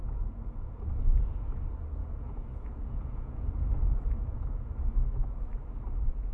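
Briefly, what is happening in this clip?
Steady driving noise heard inside a car's cabin: a low rumble of tyres on a wet road, with engine and wind noise.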